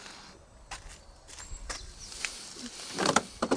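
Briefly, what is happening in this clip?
A wet rope and a steel carabiner being handled at a car's screw-in tow hook.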